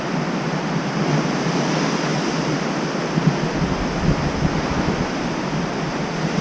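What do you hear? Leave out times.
Ocean surf washing onto a sandy beach and reef, a steady hiss, with wind on the microphone adding a low rumble.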